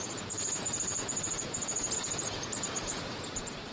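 American robin nestlings begging for food: runs of rapid, very high-pitched chirps that die away about three seconds in.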